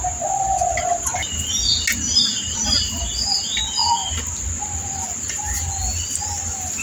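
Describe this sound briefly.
Several birds chirping and calling.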